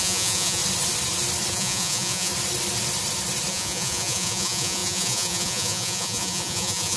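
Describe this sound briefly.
Marinated pork slices sizzling on the hot slotted plate of a gas tabletop grill. The sizzle steps up in loudness several times as more pieces are laid on.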